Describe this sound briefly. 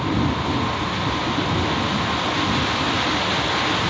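Electric motor and gearing of a sluice-gate hoist running after being switched on at its control box, driving the toothed rack: a steady whine over a loud continuous hiss.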